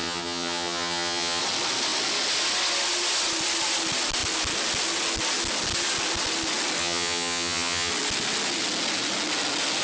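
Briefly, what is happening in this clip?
A pack of dirt late model race cars running their V8 engines together around a dirt oval, a loud, steady massed engine sound.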